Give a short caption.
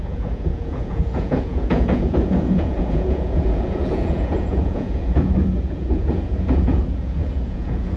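JR 209-series electric train running, heard from on board, with the steady tones of its GTO-inverter traction drive over a low wheel rumble.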